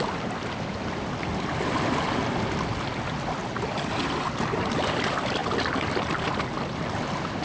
八代灣, Koto island - Tide and Wave
Hiding inside Rocks, Tide and Wave
Zoom H2n MS+XY
29 October 2014, ~17:00